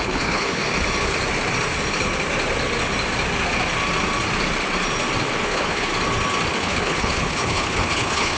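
Fire service vehicles' engines running steadily at idle and low speed, an even rumble with no siren.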